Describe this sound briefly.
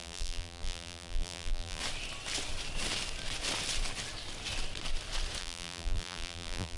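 Footsteps and rustling through long grass, a string of short crisp swishes.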